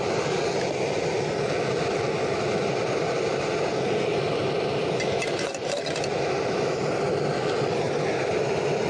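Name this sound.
camping stove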